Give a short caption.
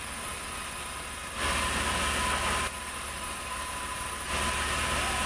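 Sawmill band saw running and cutting lengthwise through a large, heavy ulin (Borneo ironwood) log, a steady whine over the mill's machine noise.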